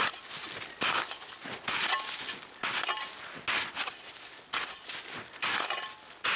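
A small shovel biting into and scraping through crusted snow, a sharp crunch with each scoop, about one a second.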